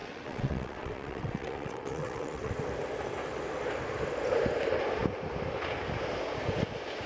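Wind buffeting the microphone, with an Alstom X'Trapolis electric multiple-unit train approaching along the track, its running sound growing louder through the second half.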